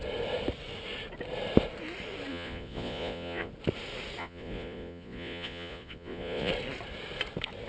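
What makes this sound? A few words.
breathing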